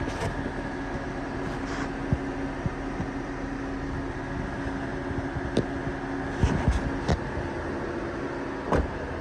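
Small three-cylinder engine of a 1994 Honda Acty mini truck idling with a steady hum. A few sharp knocks and taps from the cab being handled break in, the loudest around seven and nine seconds in.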